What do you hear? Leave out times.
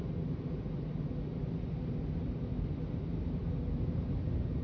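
Automatic tunnel car wash heard from inside the car: a steady low rumble of machinery and water spraying on the bodywork, growing gradually louder.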